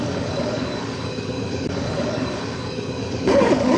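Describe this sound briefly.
Traxxas TRX-4 scale RC crawler's electric motor and geared drivetrain whining as it crawls up rock, the pitch wavering with throttle, over a steady hiss.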